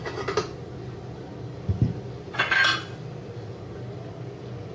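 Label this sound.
metal plates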